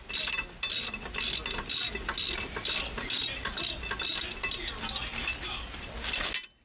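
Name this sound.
ratchet wrench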